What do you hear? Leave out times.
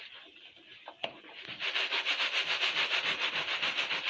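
Mealworm substrate with larvae and pupae shaken back and forth in a wire-mesh sieve: a dense, rapid rustling hiss of grains rubbing over the mesh, sifting out the pupae and large worms. It comes in bursts.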